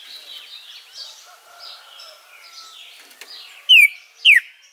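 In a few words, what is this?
songbird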